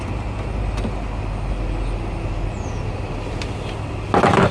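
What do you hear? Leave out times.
A steady low hum.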